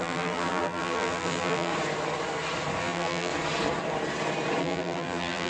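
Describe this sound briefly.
Military helicopter's turbine engine and rotor running loudly and steadily, close by.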